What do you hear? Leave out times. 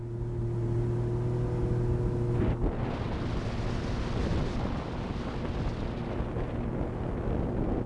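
Jet ski engine running at a steady cruising speed under way, a constant hum. Wind buffets the microphone at times, with water rushing past.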